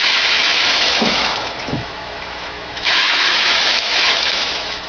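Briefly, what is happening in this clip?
Granular worm castings being rubbed by hand through a 1/8-inch wire screen: two spells of dry, gritty scraping, with a few dull knocks between them. The gritty sound is the sign that the castings are granular rather than soft and fluffy.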